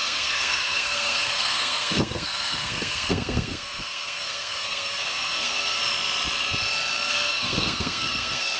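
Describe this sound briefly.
Electric drill spinning a foam polishing pad against a plastic headlight lens, buffing in polishing compound at the polishing stage of a headlight restoration. A steady high motor whine that wavers a little in pitch, with a few short thumps along the way.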